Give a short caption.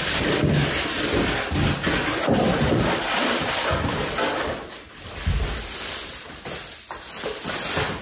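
Plastic wrapping rustling and crinkling as a large figure is pulled out of its bag and handled, with a few short knocks.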